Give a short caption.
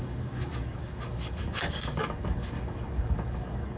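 A small paring knife slicing a cucumber into rounds on a plastic cutting board.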